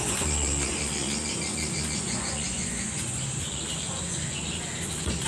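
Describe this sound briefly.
Steady insect chirring in the background over a low hum.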